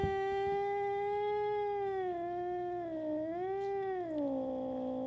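Domestic cat giving one long, drawn-out yowl that wavers in pitch past the middle, slides lower near the end and cuts off abruptly. It is a hostile yowl at a puppy the cat has just met. A brief low bump sounds at the very start.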